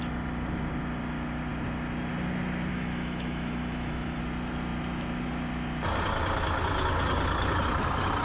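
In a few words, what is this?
engine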